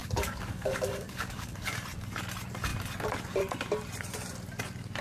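Irregular knocks and taps of kitchen knives and utensils against wooden chopping blocks and bowls during food preparation, with a quick cluster of sharper knocks a little past the middle. A low steady hum runs underneath.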